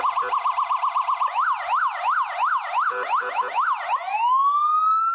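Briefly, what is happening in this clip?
Senken YD50-27 50-watt motorcycle siren speaker, driven by its MTH-D01A controller, cycling through its siren tones. First comes a rapid pulsing tone.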